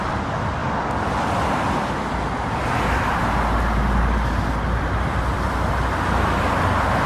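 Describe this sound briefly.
Steady motorway traffic noise: tyres hissing on a wet, slushy road with cars and lorries passing.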